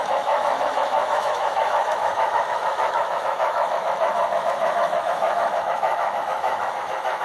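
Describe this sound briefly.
Sound decoder of the HO scale CP 2816 Hudson steam locomotive model playing steady, rapid steam-running sounds through its small speaker, mixed with model wheels rolling on the track.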